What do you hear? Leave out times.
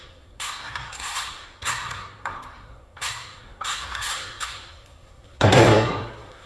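Small hand ratchet undoing the nuts on the back cover of a car alternator: a run of short ratcheting rasps.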